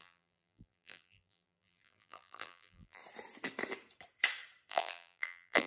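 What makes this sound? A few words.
plastic container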